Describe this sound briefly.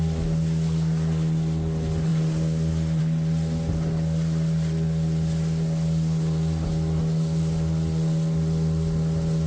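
Motor of a small open wooden fishing boat running at a steady speed, one constant drone with water rushing past the hull.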